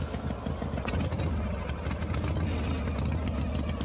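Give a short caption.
Miniature model grain mill running, its small motor humming steadily under a dense rattle of rice grains passing through the chute.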